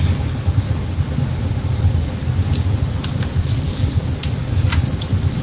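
A steady low rumble, with a few faint clicks in the second half as deco mesh is handled and pushed into a wreath form.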